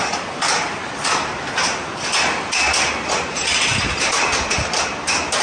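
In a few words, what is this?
footsteps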